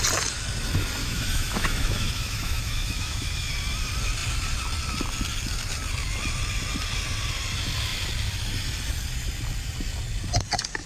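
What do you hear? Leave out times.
Axial Capra RC rock crawler's electric motor and gears whining, the pitch rising and falling with the throttle as it crawls over the dirt trail, over a steady low rumble. A few sharp knocks.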